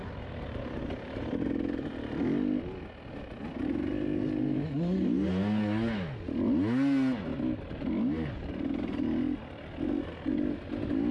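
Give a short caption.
GasGas EC 300 TPI two-stroke enduro motorcycle running hard on a trail, heard from the rider's seat.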